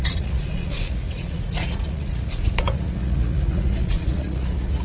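Spoon scraping and clicking against a ceramic plate of rice: several short, separate scrapes and taps over a steady low background hum.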